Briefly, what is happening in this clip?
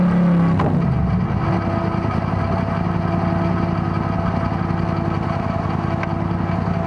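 Yamaha MT-07's parallel-twin engine with an Akrapovič titanium exhaust, running on a dyno.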